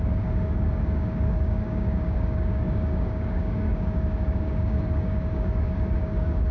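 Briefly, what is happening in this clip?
Transit bus idling at a standstill: a steady low engine rumble with a constant high whine.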